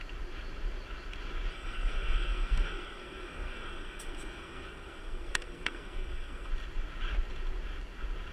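Wind buffeting the microphone of a camera riding on a mountain bike during a fast downhill on a dirt singletrack, with the steady rattle and tyre noise of the bike and two sharp knocks about five and a half seconds in.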